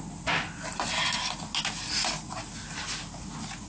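A metal spoon clicking and scraping against the inside of a nearly empty plastic tub: a handful of sharp, irregular clicks in the first half, quieter after.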